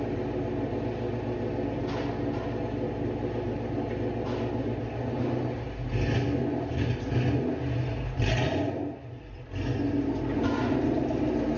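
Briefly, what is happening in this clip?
Ford 5.0 Coyote V8, taken from an F-150 and swapped into a 2005–2010 Mustang GT, running as the car drives up and pulls in close.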